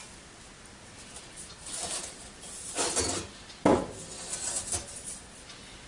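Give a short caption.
A one-man crosscut saw's steel blade being handled on a workbench: hands rubbing and sliding along the blade and teeth.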